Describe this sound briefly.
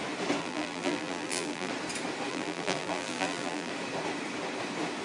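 Train running through a tunnel: a steady rumble of wheels on the rails, with irregular sharp clicks and clacks as the wheels pass over rail joints.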